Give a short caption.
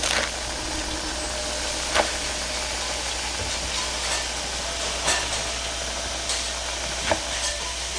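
Egg and noodles stir-fried in a wok over a gas burner: a steady hiss of the flame and frying, with the metal spatula clicking and scraping against the wok many times.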